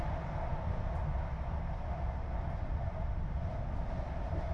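Trenitalia regional train running, a steady rumble heard from inside the carriage.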